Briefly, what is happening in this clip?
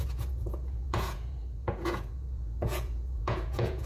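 Chef's knife mincing garlic on a plastic cutting board: quick, irregular chops of the blade against the board.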